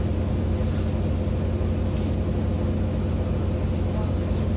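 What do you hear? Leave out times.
Steady hum of a Wright Gemini 2 double-decker bus's engine heard from the upper deck.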